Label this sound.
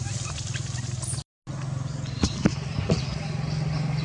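engine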